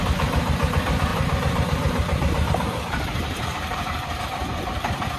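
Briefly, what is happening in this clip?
Single-cylinder diesel engine of a loaded three-wheeled công nông sand truck chugging with an even, rapid beat.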